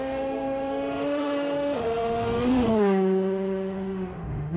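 Rally car engine under hard throttle, its note climbing as it approaches, then passing close about three seconds in, with the pitch dropping as it goes by and moves away.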